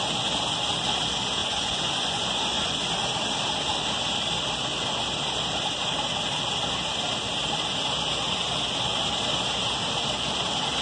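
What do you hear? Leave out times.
Seed-cleaning machine running, its vibrating screen decks shaking a layer of white beans: a steady, dense hissing rattle with machine hum underneath.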